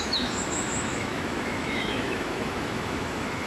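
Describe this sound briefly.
Songbirds singing faintly in woodland, several overlapping songs of quick chirps and trills, over a steady background hiss.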